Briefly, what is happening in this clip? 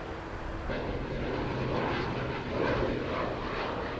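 Jet airliner engines on the runway after landing, a steady hum with a thin steady tone.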